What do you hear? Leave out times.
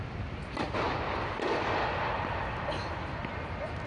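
Tennis balls struck hard by rackets, four sharp cracks that echo around an indoor tennis dome.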